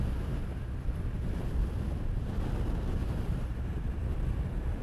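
Wind buffeting the microphone of a motorcycle cruising at highway speed, a steady low rumble of wind and road underneath.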